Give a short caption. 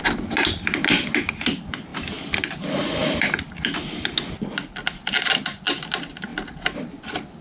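Scattered light clicks and taps of small metal parts and a hand tool as a cover is fitted and screwed onto a milling machine's cast-iron quill housing.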